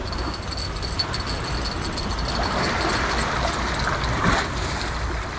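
Steady wind rumbling on the microphone over the wash of the sea against the breakwater rocks.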